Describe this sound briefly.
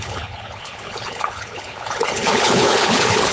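Nile crocodiles fighting at the water's edge.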